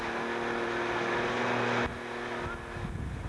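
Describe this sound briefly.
Outboard motor running steadily with water noise.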